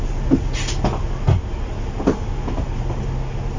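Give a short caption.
Interior of a standing Volvo B8L double-decker bus.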